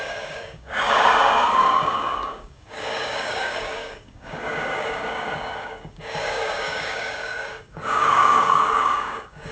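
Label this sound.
breathing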